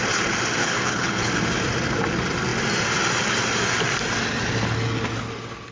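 Near-boiling water and steam rushing out of a pipe into a plastic bucket: a steady rushing noise with one sharp click about half a second in, fading out near the end. The water has been heated to steam by the copper solar collector panels it has just passed through.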